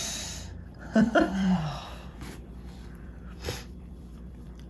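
A person breathes out through the nose, then gives a short nasal laugh about a second in: two quick bursts falling away into a low hum. A light tap follows in the middle.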